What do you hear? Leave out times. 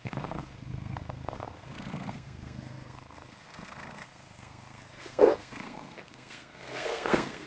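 British Shorthair cat purring close to the microphone, the low rumble swelling and fading with its breaths.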